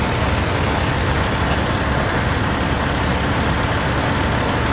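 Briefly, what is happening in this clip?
Road traffic: cars and SUVs passing on a multi-lane road, a steady low rumble with no distinct events.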